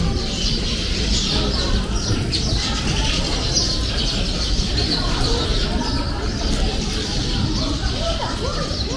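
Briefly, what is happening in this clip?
Many small birds chirping busily in a steady overlapping chorus, over a constant low background rumble.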